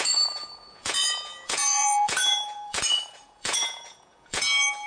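Hi-Point 4595 carbine in .45 ACP fired eight times at a steady pace, about one shot every two-thirds of a second, with each shot followed by the ring of a steel target plate being hit. The last shot, near the end, empties the magazine.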